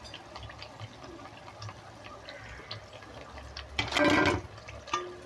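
Thattai deep-frying in hot oil: a faint sizzle with many small crackles and pops. A little over three and a half seconds in comes one loud burst of noise lasting about half a second.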